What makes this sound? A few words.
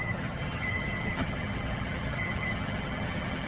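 skid steer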